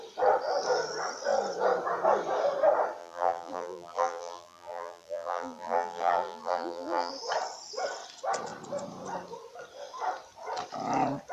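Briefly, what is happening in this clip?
Several dogs whining and yipping excitedly in an almost unbroken chorus, with a few barks among them.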